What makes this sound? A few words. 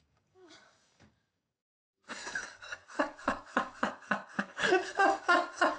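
laughter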